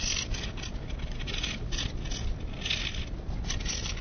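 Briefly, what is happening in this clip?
Marker nib scratching across paper in short, irregular bursts of strokes as a drawing is coloured in.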